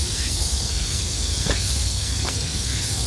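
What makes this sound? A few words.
forest ambience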